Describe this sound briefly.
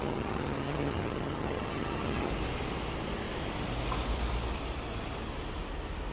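Street traffic: the engines of a lorry, black cabs and cars in a slow queue running close by, a steady low rumble.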